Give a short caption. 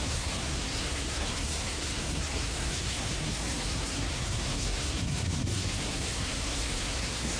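Steady rain with rolling thunder.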